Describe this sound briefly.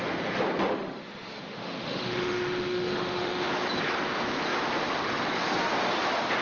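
Loud, steady sawmill machinery noise.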